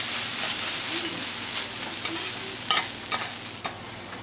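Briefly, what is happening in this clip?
Food sizzling on a flat iron okonomiyaki griddle, with metal spatulas scraping and clicking against the plate.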